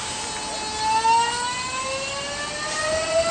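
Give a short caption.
CAF articulated electric multiple unit pulling away from a station.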